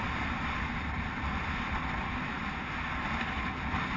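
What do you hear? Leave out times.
Steady rushing wind noise on a moving GoPro's microphone at cycling speed, with low road rumble underneath.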